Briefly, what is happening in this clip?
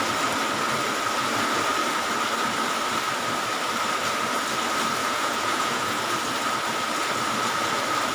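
Heavy rain falling steadily, an even hiss with a steady tone running through it.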